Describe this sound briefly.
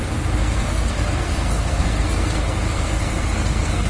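Heavy construction machinery running steadily, the diesel engine of a tracked drilling rig and other site plant.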